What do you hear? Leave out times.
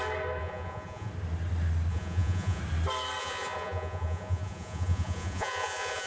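A freight train rolling past, its cars clattering on the rails.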